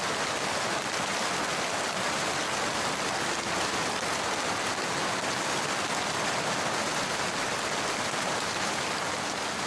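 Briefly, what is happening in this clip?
Steady rain falling, an even continuous hiss of rain on a surface.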